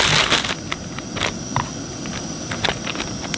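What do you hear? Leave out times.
Plastic zip bag of cornmeal breading shaken in four loud bursts of crinkling and rustling to coat catfish pieces.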